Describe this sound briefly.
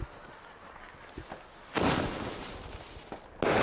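Lesli Bada Bang Bada Boom firework battery firing its pink and gold shots.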